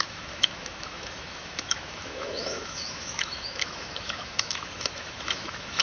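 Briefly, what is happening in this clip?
Grilled prawns being peeled and eaten by hand: irregular sharp clicks and crackles of shell cracking and chewing.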